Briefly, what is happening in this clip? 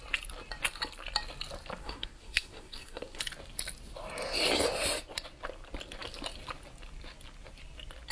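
Close-miked eating of mapo tofu over rice: continuous chewing and mouth clicks, with a spoon and chopsticks clinking against a ceramic bowl.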